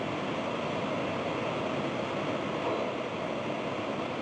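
Steady rushing noise, even from low to high pitches, with no tones or rhythm and a slight swell about three seconds in.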